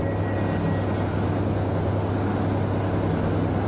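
Steady low hum under a haze of background noise, unchanging throughout, with no ticks or other distinct events.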